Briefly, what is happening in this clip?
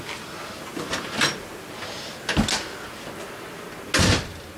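A house door being opened and shut: a few sharp latch and handle clicks.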